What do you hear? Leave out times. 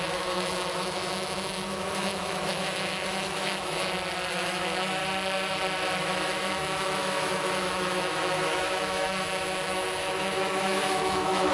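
Tarot X8 coaxial octocopter's eight electric motors and DJI 1552 propellers humming in flight, the pitch wavering as the motor speeds shift while it manoeuvres.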